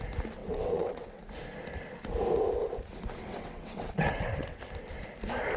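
A mountain-bike rider breathing hard while climbing a rooty singletrack, one heavy exhalation about every second and a half, over the rumble of the bike. A sharp knock about three and a half seconds in.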